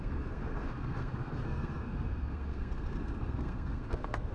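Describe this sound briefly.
Kawasaki Versys 650's parallel-twin engine running at low speed as the motorcycle rides slowly along a rough dirt track.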